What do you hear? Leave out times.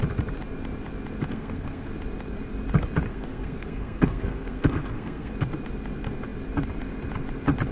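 Typing on a computer keyboard: uneven key clicks with short pauses between them, over a steady low hum.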